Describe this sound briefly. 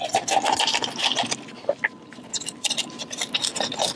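Kitchen shears snipping and crunching through the rib bones of a raw whole chicken to cut out the backbone: an irregular run of crisp clicks and crunches.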